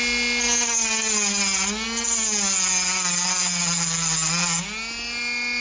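Handheld rotary tool with a cut-off disc running and cutting into a small wooden lure section. The motor's whine drops in pitch as the disc bites, with a gritty cutting hiss that pauses briefly about two seconds in. Near the end the disc comes free and the motor speeds back up.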